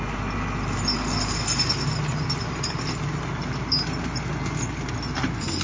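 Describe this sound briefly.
Valtra 8050 forestry tractor's SISU 620DS 6.6-litre diesel running steadily during crane work with logs.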